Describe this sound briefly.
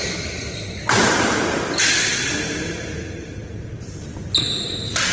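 Badminton rackets hitting a shuttlecock in a fast doubles rally: sharp smacks at uneven intervals, about seven in all, echoing in a large hall. Short high squeaks come between some of the hits.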